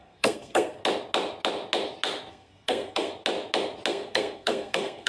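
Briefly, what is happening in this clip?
Hammer tapping at the masonry wall around the air conditioner's pipe opening.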